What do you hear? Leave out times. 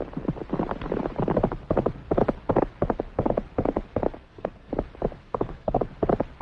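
Horses galloping on a dirt trail.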